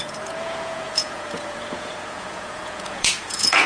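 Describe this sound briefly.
Small brass padlock and homemade metal picks (a pen clip and a bent hair barrette) clinking and being set down on a hard table: a few short metallic clatters.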